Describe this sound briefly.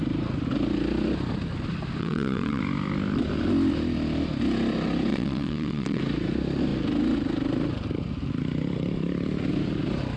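Dirt bike engine riding singletrack, its revs rising and falling again and again as the throttle opens and closes.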